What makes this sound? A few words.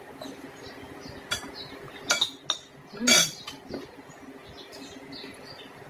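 cutlery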